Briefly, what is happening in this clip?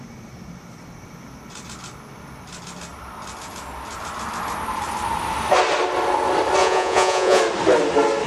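Amtrak Acela Express high-speed train approaching.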